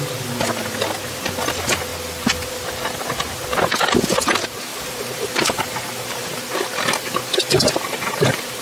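Small metal hinges being handled and set down on a wooden box lid while a pencil marks around them: scattered light taps and clicks, with a cluster of them about three and a half seconds in and again near the end.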